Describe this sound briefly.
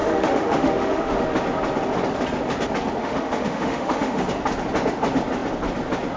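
Passenger train coaches rolling past close by, the wheels clattering in a rapid run of clicks over the rail joints.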